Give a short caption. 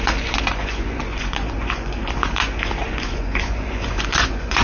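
A pit bull gnawing a dried pig ear: irregular crunching and cracking clicks as the tough chew gives under her teeth.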